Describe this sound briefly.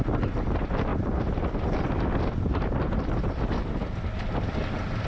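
Small engine of a motorized tricycle running under way, its pitch rising and falling with throttle and gear changes, with road and wind noise throughout.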